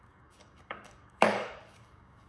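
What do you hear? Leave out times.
Folding arm of a DJI Agras T40 spray drone being swung out by hand on its hinge.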